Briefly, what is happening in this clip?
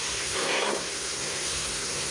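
Pressure washer spraying a jet of water onto a car's bodywork: a steady loud hiss with a low steady hum underneath.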